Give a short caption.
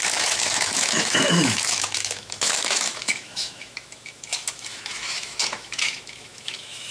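Clear plastic kit bag crinkling as plastic model sprues are handled and lifted out of it.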